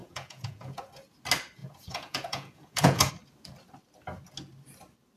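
Screwdriver work on the metal bracket of an ISA video card in a steel computer case: scattered clicks, scrapes and light metallic knocks, the loudest about three seconds in.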